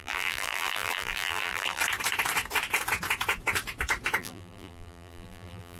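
Small audience clapping between songs, a dense patter of claps that thins out and stops about four and a half seconds in.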